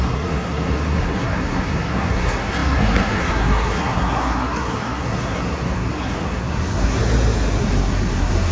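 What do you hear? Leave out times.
Road traffic: a steady drone of motor vehicles.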